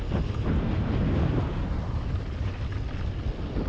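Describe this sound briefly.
Wind buffeting an action camera's microphone as a mountain bike rides fast down a dirt track, with the tyres rumbling over the dirt and jolting over the bumps.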